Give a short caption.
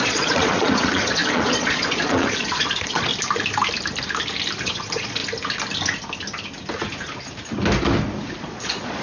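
Miele G 4203 SC dishwasher opened mid-cycle.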